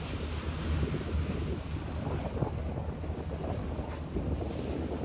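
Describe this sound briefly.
Wind buffeting the microphone: a steady, gusty rumble of noise.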